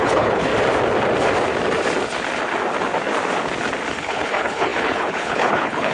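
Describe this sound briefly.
Steady wind rushing over a microphone held out of a moving passenger coach's window, mixed with the running noise of the train on the track.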